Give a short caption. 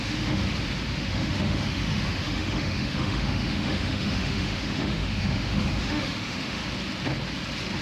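Heavy rain drumming on a car's roof and windshield, heard from inside the moving car: a dense, steady patter of drops over a constant low rumble.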